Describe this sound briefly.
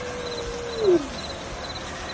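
Grey wolf howl holding a slowly falling note.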